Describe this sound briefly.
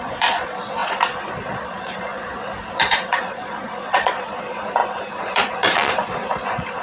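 Scattered sharp clicks and taps of a screwdriver working the screws of a sandwich toaster's terminal cover plate as the plate is taken off.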